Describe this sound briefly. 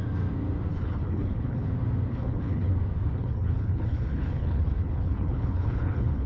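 Electric tram pulling away.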